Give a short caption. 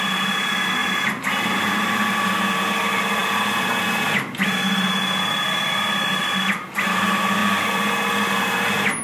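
Z-axis drive motor of a CNC-converted Grizzly G0704 milling machine moving the head along the column, a steady whine with several pitches.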